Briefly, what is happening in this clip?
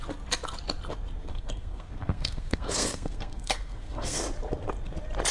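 Close-miked eating.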